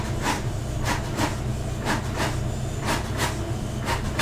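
Brother MFC-J870DW inkjet printer printing a page: short regular clicks, about two a second, over a low steady hum.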